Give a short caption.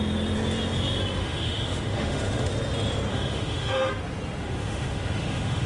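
Auto-rickshaw (tuk tuk) engine drone in street traffic, with horns tooting throughout.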